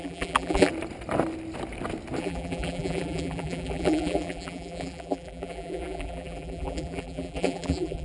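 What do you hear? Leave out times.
Mountain bike descending a dirt singletrack: tyres rolling on dirt under a continuous rumble, with many sharp knocks and rattles from the bike over roots and rocks. A steady hum comes and goes.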